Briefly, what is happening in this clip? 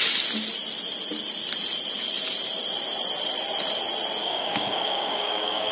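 Steady high-pitched drone of forest insects, several tones held together, broken by a few knocks and thumps.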